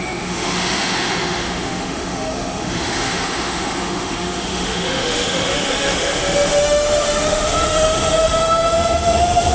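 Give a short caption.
Hokuso Railway 7300 series train pulling out of an underground station. After a few brief steady tones, its traction motors whine and rise in pitch as it accelerates, and the rumble of wheels on rail builds and holds as the cars run past.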